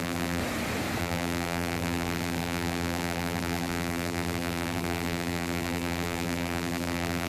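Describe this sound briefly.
Steady rushing of Štrbački buk, a wide, multi-tiered travertine waterfall on the Una River, its water pouring over the drops as an even, continuous wash of noise.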